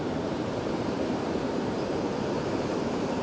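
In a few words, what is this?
ambient noise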